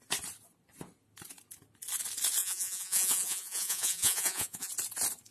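Foil trading-card booster pack wrapper being crinkled and torn open by hand: a few short crackles at first, then dense crinkling and tearing from about one and a half seconds in that stops just before the end.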